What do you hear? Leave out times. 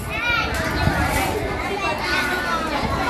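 Many children's voices chattering at once: a busy, overlapping babble of talk and calls from a large group of children.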